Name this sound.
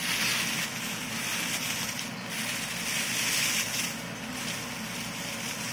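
paper rustling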